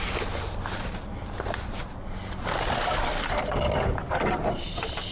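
Clear plastic produce bags crinkling and rustling, with scattered sharp clicks and knocks, as bagged fruit and vegetables are shifted about. It is busiest about halfway through.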